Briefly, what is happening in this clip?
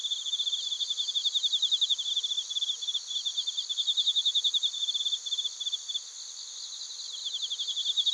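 A chorus of autumn night insects, crickets among them, chirping and trilling steadily at a high pitch.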